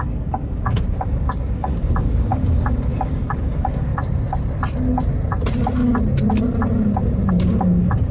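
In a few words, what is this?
reversing alarm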